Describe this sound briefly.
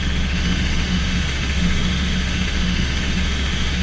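Steady aircraft noise heard from inside the cockpit in flight: a constant low engine drone with a hum near 200 Hz and a layer of steady high whining tones above it, with no change in level.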